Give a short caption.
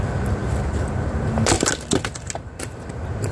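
An axe strikes a firewood round on a chopping block and splits it, with a few smaller clatters of the pieces falling just after.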